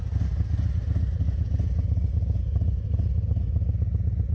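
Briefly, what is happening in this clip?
Harley-Davidson Milwaukee-Eight 114 V-twin idling steadily. The engine has an upgraded CR 485 camshaft, 5.5 injectors, an alloy intake and an Arlen Ness air filter, tuned with a Power Vision.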